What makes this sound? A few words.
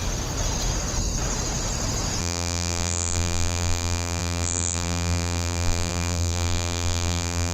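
insect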